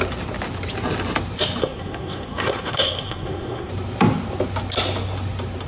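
Torque wrench ratcheting in short tightening strokes: four sharp clicks spaced about a second apart with faint ticking between them. The wrench has not yet reached its set torque.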